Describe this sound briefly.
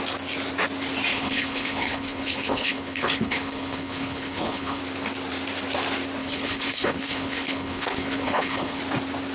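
A knife cutting and scraping raw pork hock meat off the bone on a plastic cutting board: scattered small clicks and scrapes.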